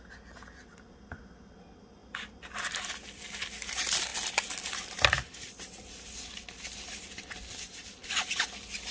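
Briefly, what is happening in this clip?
Rustling and crinkling of a fabric drawstring carrying pouch being unfolded and handled, with many small clicks.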